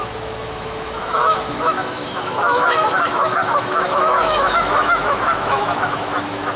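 Waterfowl calling in a rapid run of short calls, several a second, building about one and a half seconds in and loudest through the middle.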